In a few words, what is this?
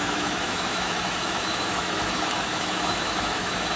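blender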